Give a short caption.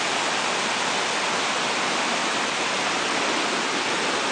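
Small creek in flood, swollen with storm runoff, rushing loudly and steadily as white water over rocks and small drops.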